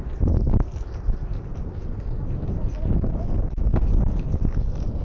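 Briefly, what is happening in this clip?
Wind buffeting the phone's microphone while riding a bicycle, a loud, unsteady rumble with scattered small rattles and clicks.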